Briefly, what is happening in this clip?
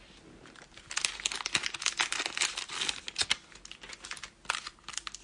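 Foil trading-card pack wrapper being torn open and crinkled by hand.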